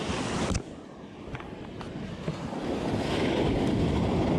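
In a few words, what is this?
ocean surf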